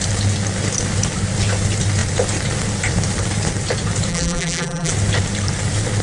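Steady low hum with hiss and scattered crackles from an old optical film soundtrack.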